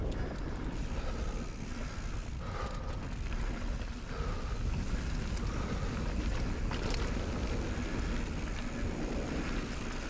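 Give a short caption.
Mountain bike rolling fast down a dirt and grass trail, with tyre noise and the bike rattling over bumps under steady wind rush on the action camera's microphone.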